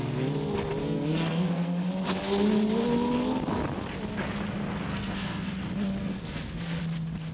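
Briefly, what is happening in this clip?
Suzuki GSX-R sportbike's inline-four engine accelerating hard.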